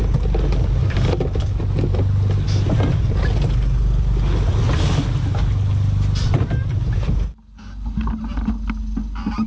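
A boat engine running steadily under way, its low rumble mixed with rushing wind and water. About seven and a half seconds in it drops off abruptly to a quieter steady hum with scattered knocks.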